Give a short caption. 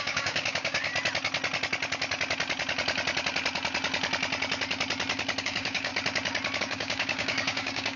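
Single-cylinder stationary diesel engine running steadily, a rapid, even knocking of its firing strokes over a steady hum, driving a belt-driven tube-well water pump.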